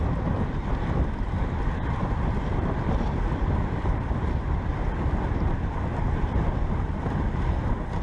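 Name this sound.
wind noise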